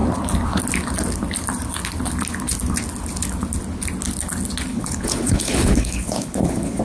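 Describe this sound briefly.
Maltese dog gnawing a hard stick chew treat: an irregular run of small crunching clicks and bites.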